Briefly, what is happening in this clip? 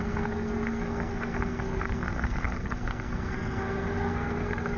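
Race car engine heard from inside the cab, running hard and steady around the track.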